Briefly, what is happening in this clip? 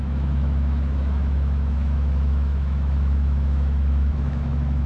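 A boat's engine running steadily, a low drone with a few steady low tones over it.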